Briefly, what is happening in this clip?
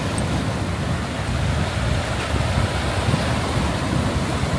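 Small waves breaking and washing up a sandy beach in a steady surf hiss, with wind rumbling on the microphone.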